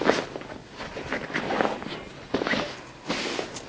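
Bed linen rustling and swishing as a sheet is pulled tight and smoothed over a hospital mattress, in a string of irregular brushes.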